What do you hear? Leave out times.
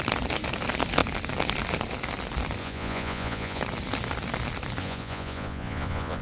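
Rain falling steadily, a dense spread of small sharp drop ticks over an even hiss.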